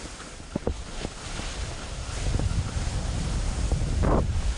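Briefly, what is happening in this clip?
Wind rushing over the camera microphone as skis slide fast down a snow slope, swelling as the skier picks up speed through turns.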